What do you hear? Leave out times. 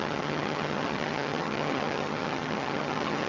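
Steady, even rushing noise of ventilation and machinery in an underground particle-detector cavern, with faint hum tones beneath it.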